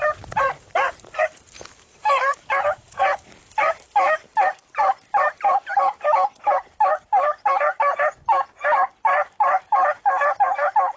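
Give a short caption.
Beagles giving tongue on a rabbit's scent trail.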